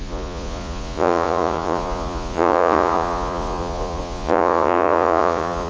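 Cannon fire: four booms one after another, the first faint, each hitting suddenly and dying away over about a second.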